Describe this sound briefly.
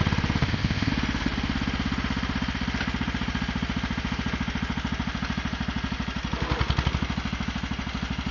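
Small engine of a homemade garden tractor running steadily under load as it pulls a two-bottom plow through garden soil.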